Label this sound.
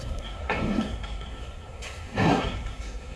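cooking pot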